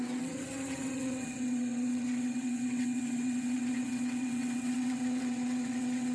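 Running 2008 Ford F550 diesel rollback tow truck: a steady, even whining hum that holds one pitch.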